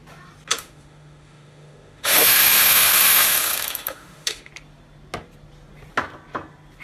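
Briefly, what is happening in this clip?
Hand tools and parts clicking and knocking in a car's engine bay.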